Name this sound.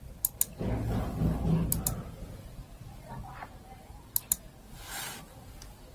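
computer mouse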